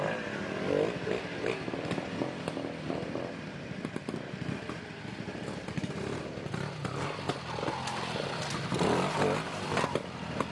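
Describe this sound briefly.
Engines of vintage British trials motorcycles revving up and down in short blips, with some clatter.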